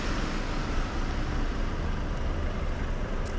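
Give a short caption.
Steady low rumble of a large road vehicle's engine and road noise.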